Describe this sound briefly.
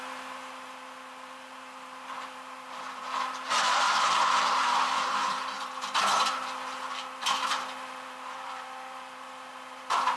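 Metal tie-down gear clanking, rattling and clicking in irregular bursts as a truck is secured on a tow truck's flatbed.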